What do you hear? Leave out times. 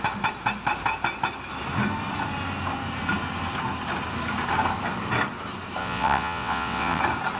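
Hyundai 210 hydraulic excavator's diesel engine running while the machine digs.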